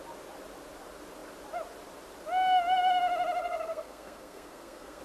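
Tawny owl's hoot: a brief note about one and a half seconds in, then a long tremulous note that quavers and slowly falls in pitch.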